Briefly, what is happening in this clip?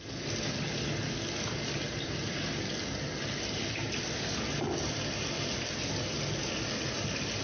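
Kitchen tap running steadily into a sink.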